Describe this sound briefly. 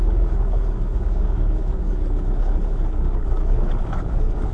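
UAZ Bukhanka (UAZ-3909) van's engine running steadily as it drives a rough forest dirt track, heard from inside the cab as a low drone.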